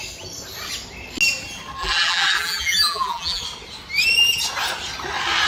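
Parrots calling in an aviary: several separate calls, with a falling call about two and a half seconds in and a pair of rising calls about a second later.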